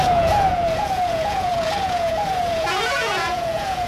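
Emergency-vehicle siren sounding in a fast repeating cycle, each note jumping up and gliding back down about twice a second, over steady low rumble and noise.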